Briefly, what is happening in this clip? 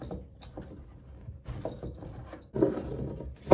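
Irregular knocks, clunks and rubbing from hands and a tool working on the tap fittings and copper supply pipes under a bath.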